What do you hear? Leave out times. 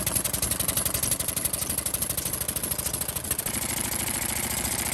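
Small Kubota SHA single-cylinder stationary engine running steadily at idle, firing in a quick, even beat.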